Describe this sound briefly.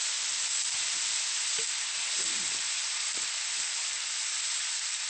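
Chicken in tomato and chili sauce sizzling in a steel frying pan over a campfire: a steady frying hiss that eases off slightly.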